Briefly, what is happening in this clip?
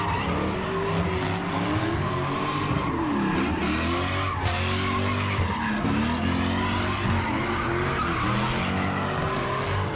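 Drift cars sliding with the tyres screeching and spinning, their engines revving hard, the pitch repeatedly dropping and climbing again as the drivers work the throttle through the slides.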